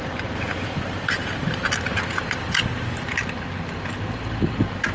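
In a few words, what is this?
hand tools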